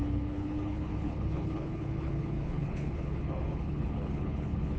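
Steady low engine rumble of a vehicle or aircraft at the airport, with a faint tone that rises slowly in pitch over the first few seconds.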